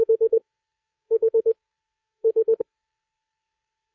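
Morse sidetone keyed by a Begali Intrepid semi-automatic bug: three short strings of dits at one steady pitch, about four dits each and roughly a second apart. Each string stops cleanly as the dot damper brings the vibrating dot pendulum to rest.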